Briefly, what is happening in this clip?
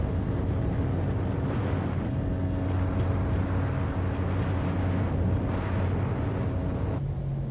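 Small open boat's motor running steadily under way, with water rushing along the hull and wind on the microphone.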